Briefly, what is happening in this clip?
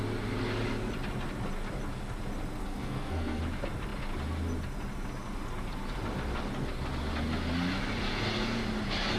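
Inside the cab of a KAMAZ rally truck driving over rocky ground: the diesel engine runs under load, its note rising and falling, while the cab rattles and clatters over the stones.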